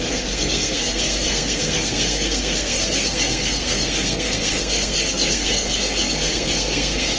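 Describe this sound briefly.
800-grit wet-and-dry sandpaper rubbed back and forth over a primer-coated PLA 3D print, kept wet, in quick, even strokes. It is flatting off a light black guide coat to level the filler primer.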